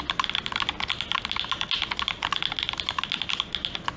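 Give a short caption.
Steady, fast typing on a KBDFans D60 HHKB-layout 60% mechanical keyboard with C3 Equalz Tangerine linear switches, an FR4 plate and GMK Laser keycaps.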